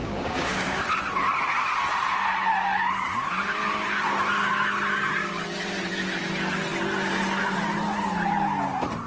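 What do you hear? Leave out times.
A car's tyres squealing as it drifts.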